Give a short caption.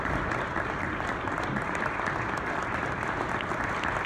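Audience applauding in a concert hall.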